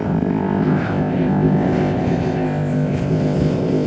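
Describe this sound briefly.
Several supermoto motorcycle engines are revving hard and dropping back as the bikes accelerate and brake around a race circuit, with the pitch rising and falling throughout.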